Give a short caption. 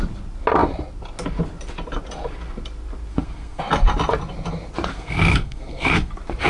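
Hand filing a wooden sword handle clamped in a vise.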